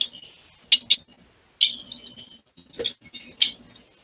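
Computer mouse clicking: a scattered series of about eight sharp clicks at irregular intervals, some in quick pairs, the loudest about one and a half seconds in.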